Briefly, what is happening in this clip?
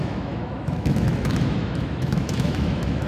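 Volleyballs being hit and bounced during a team warm-up: a dozen or so sharp, irregular slaps and bounces over a steady low background din.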